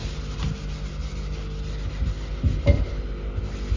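Hand wiping fingerprints off a metal tow bar guard plate: a faint rubbing, with a soft knock about three seconds in and a click near the end.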